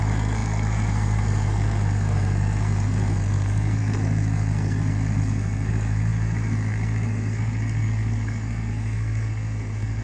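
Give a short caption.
Iseki farm tractor's diesel engine working under load.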